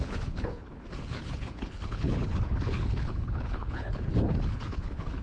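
Mountain bike riding down a muddy, snow-dusted trail: tyres rolling and squelching through mud, the bike rattling and knocking over bumps, with wind buffeting the microphone.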